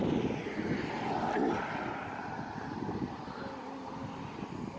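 A vehicle passing on the street, its noise swelling to a peak about one and a half seconds in and then slowly fading.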